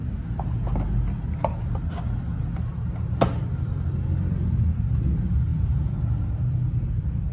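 Light taps and clicks of a paper takeout box being handled and set on a table, with one sharper knock about three seconds in, over a steady low hum.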